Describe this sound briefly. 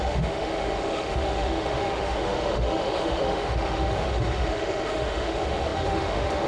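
SilverCrest SSR 3000 A1 robot vacuum cleaner running, a steady whir of its suction fan and spinning side brushes as it is driven over scattered small particles, with a few faint low knocks.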